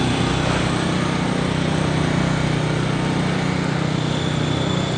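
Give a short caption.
City street noise with a steady low mechanical hum.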